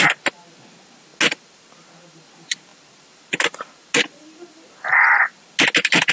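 Computer keyboard keys clicking: a few scattered keystrokes, then a quick run of them near the end. A short soft hiss comes right at the start and another about five seconds in.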